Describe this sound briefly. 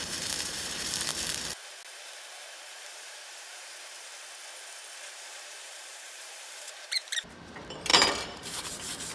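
Stick-welding arc from a 7018 electrode at about 89 amps on a Blue Demon BlueArc 200MSTI inverter running on 110 V.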